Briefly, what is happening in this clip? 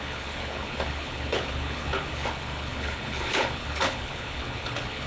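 Plastic housing and filter cartridge of a small Arctic Air evaporative cooler clicking and knocking as the cartridge is fitted and the side panel is pressed shut: a few light knocks.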